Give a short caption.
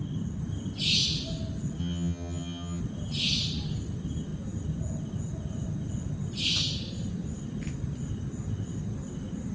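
Savanna nightjar calling.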